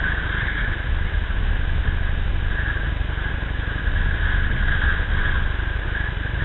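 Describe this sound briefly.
Wind buffeting an action camera's microphone over choppy open water.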